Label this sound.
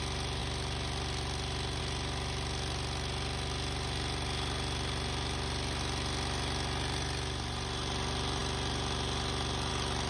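engine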